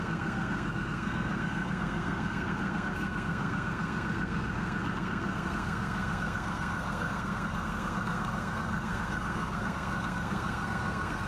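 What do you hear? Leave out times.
Heavy armoured vehicle's diesel engine running steadily at idle.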